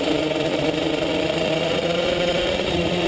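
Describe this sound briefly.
Racing kart engine heard from on board at speed, its pitch climbing as it accelerates and falling back as it slows for corners, over and over.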